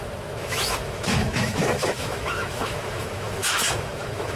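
Savage SVLB48 LED box level dropped from about six feet hitting concrete patio blocks: one sharp clattering impact about a second in, followed by a few quick bounces. Another short knock comes near the end. The level survives the drop.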